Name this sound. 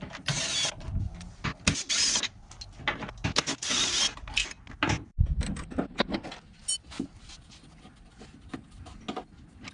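impact wrench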